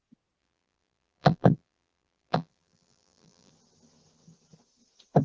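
Sharp clicks at the computer as the slides are paged through: a quick pair about one and a half seconds in, a single click a second later, and another pair near the end.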